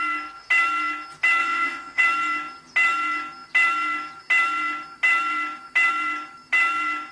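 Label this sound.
crossing bell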